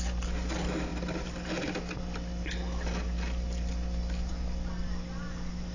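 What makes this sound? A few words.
chewing ice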